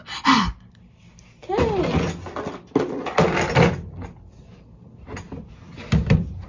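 Scattered thumps and knocks, several in quick succession near the end, with short indistinct voice-like sounds between them.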